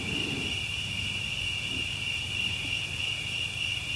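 Crickets trilling steadily and faintly.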